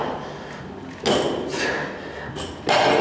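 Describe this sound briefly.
Olympic barbell loaded with rubber bumper plates (80 kg in all) set down on a wooden lifting platform on each fast deadlift rep.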